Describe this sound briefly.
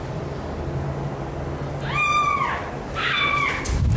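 A young British shorthair kitten meowing loudly.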